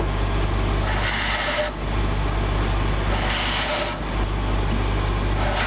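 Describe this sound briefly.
A CNC brake-lining drilling machine running: its drill motors hum steadily.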